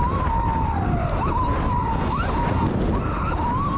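Electric dirt bike's motor whining in a single high tone that rises and falls with the throttle. It sags about a second in and snaps back up twice, over a steady low noise.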